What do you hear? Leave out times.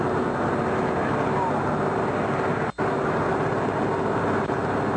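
Vehicle engine running steadily under way, heard from on board, with a constant steady tone over the engine noise.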